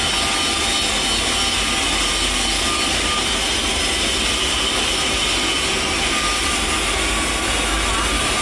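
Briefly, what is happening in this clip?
Electric arc welding on a stainless steel pipe joint: a steady, loud hiss that holds without a break.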